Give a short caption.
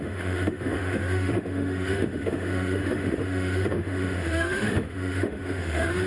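Racing outboard motor running flat out on a small race boat, with water and spray rushing past the hull. Frequent short knocks break through as the hull slaps over the waves.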